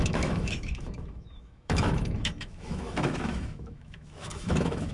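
Heavy buckets of hydraulic oil set down on a wooden pickup bed, giving several dull thunks: a sharp one about two seconds in and more near the middle and end. Wind noise rushes on the microphone throughout.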